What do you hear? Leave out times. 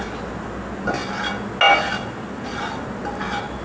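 A spatula knocking and scraping against a non-stick pan and a steel mixer jar as sautéed onion-tomato masala is tipped into the jar. There are about five sharp clinks with a short ring.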